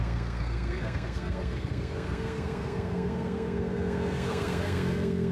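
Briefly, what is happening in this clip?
A motorcycle engine idling steadily.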